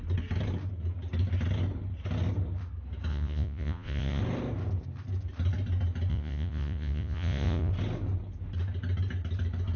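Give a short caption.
Suzuki Steed 400 V-twin engine idling steadily with a fast, even beat, run to charge its low battery after an electrical repair.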